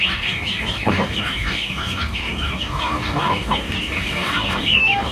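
A flock of ducklings peeping continuously, many short high calls overlapping, with a few lower calls about two and a half seconds in and a louder call near the end.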